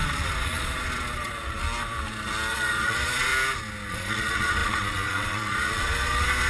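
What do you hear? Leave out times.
Racing kart engine heard from onboard, revving up on the straights and dropping back into the corners.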